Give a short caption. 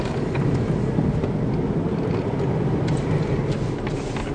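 Car engine heard from inside the cabin as the car pulls away after a turn.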